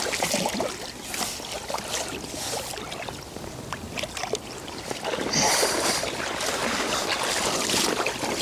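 Water sloshing and splashing as a landing net is drawn through the shallows and a hooked bream is netted, with a louder splash about five and a half seconds in.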